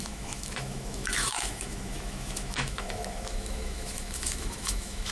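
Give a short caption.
Insulating tape being pulled off its roll and wound around a spliced power cable.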